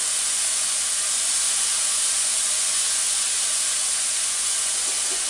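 Tofu cubes frying in hot olive oil in a pan: a steady sizzle.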